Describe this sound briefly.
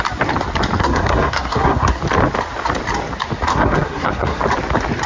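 Hooves of a pair of horses pulling an open carriage, clip-clopping on stone paving as the carriage passes and moves away.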